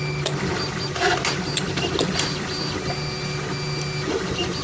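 CTC 3D printer printing: its stepper motors whine in steady tones that start, stop and change as the print head moves, over a low hum, with a few scattered clicks.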